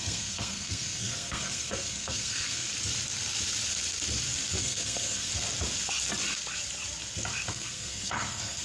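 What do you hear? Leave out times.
Sliced shallots and garlic sizzling in hot oil in a frying pan while a wooden spatula stirs and scrapes them, knocking against the pan now and then.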